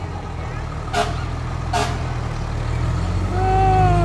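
Fire department ladder truck's diesel engine running as it turns past, growing louder near the end. There are two short, sharp bursts of noise about a second in, and in the last second a siren winds down, its pitch falling.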